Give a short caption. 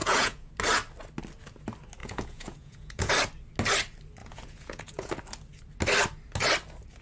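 Plastic shrink wrap being torn and peeled off a sealed trading-card box.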